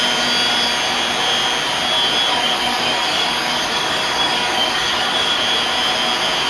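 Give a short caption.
E257-series electric train standing at the platform, its onboard equipment running with a steady hum and a high whine.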